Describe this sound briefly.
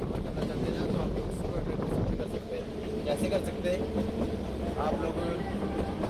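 Narrow-gauge toy train coaches running along the track, heard from an open doorway of a moving coach: a loud, steady rumble of wheels on rail with rushing air.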